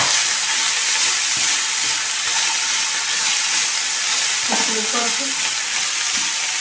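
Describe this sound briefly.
Chopped vegetables sizzling in hot oil in a non-stick kadai, a steady hiss, as a metal spoon stirs them through the pan. A few sharp knocks of the spoon against the pan stand out.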